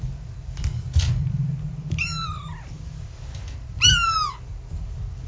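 Kitten meowing twice, two short high-pitched calls that fall in pitch about two seconds apart, the second louder. A short knock comes about half a second in, over a steady low hum.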